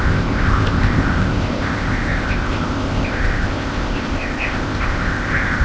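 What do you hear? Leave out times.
A flock of crows cawing, many calls overlapping one another.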